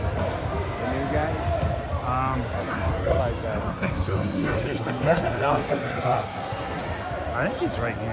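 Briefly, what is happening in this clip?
A basketball bouncing and dribbling on a hardwood gym floor during a game, the sound echoing around the large hall, with voices from the court and sidelines throughout.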